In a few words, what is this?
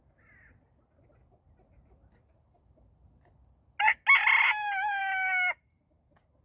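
chicken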